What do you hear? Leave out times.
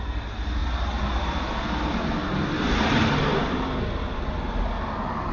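Road traffic passing on a city street: a steady low rumble with several vehicles swelling past one after another.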